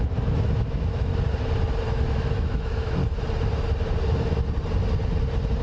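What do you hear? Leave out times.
Honda CBR500R's parallel-twin engine running steadily at low road speed, over a heavy low rumble of wind and road noise.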